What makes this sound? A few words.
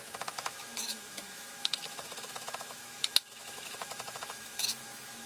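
knife chopping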